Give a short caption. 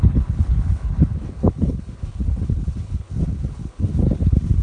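Wind blowing across a phone's microphone: an uneven low rumble that swells and drops in gusts.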